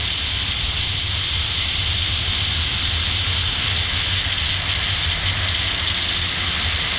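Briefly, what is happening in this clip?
A car at speed on a race track, heard from a camera on its hood: a steady rush of wind over the microphone on top of a low engine and road drone.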